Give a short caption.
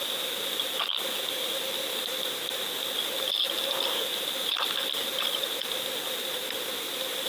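Underwater sound picked up by a submerged fishing camera on its rig: a steady high whine and a fainter low hum, broken by scattered sharp clicks and short crackles.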